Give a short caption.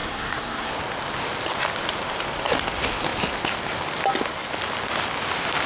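Stew of minced beef and tomato sizzling and spitting in a pan over a Trangia spirit burner: a steady hiss with scattered small crackles.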